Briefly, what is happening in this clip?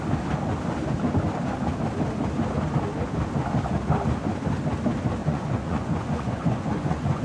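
Water wheel of a working snuff mill turning, with water pouring and splashing off its buckets into the wheel pit in a steady, unbroken rush.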